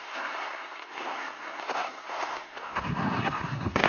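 Footsteps crunching on a frosty forest trail, about two steps a second. A low rumble comes in about three seconds in.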